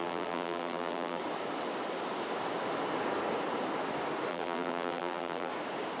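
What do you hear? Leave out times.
Sea surf washing steadily on a sandy beach, a continuous rushing that swells and eases slowly.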